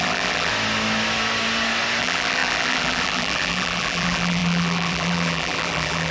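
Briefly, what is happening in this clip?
Mazda MX-5's 1.8-litre four-cylinder engine on a chassis dyno doing a power run.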